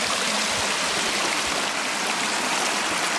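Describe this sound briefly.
Shallow mountain creek babbling over flat bedrock and small riffles.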